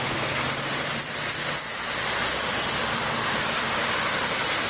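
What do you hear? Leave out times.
Steady loud rushing noise with a faint high whine, typical of a helicopter's turbine engines running close by on the ground.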